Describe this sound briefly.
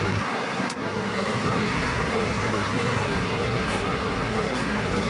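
Matador ME315 excavator's diesel engine running steadily under load as it digs soil and swings to load a dump truck, with a few sharp knocks from the bucket and its linkage.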